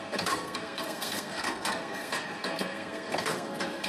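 Tabletop automatic banding machine running a banding cycle on a stack, pulling 20 mm white paper band tight around it, sealing and cutting it: a string of sharp mechanical clicks over a faint steady hum, the loudest clicks about half a second in and near three and a half seconds.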